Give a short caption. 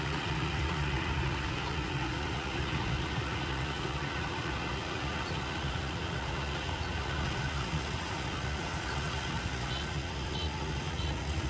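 Kubota ZR7130 combine harvester running steadily as it cuts lodged, flattened rice: a continuous drone of engine and threshing machinery that grows gradually louder.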